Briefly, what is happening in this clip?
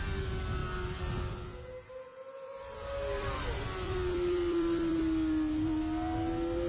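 Kawasaki Ninja ZX-25R's 250cc inline-four engine running at very high revs on track, its pitch climbing and falling again and again as the bike accelerates and slows through the gears.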